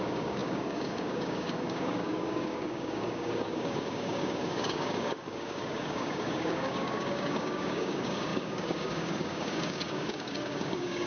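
Small WWII-era tracked military carrier driving past, its engine running steadily with a constant clatter from its tracks.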